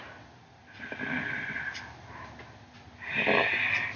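A person making two short, noisy breathy sounds, like snorts or laughs breathed out through the nose: one about a second in and a louder one near the end.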